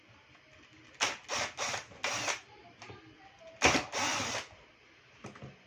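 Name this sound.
cordless drill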